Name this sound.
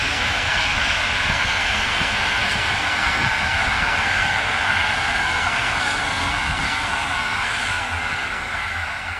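train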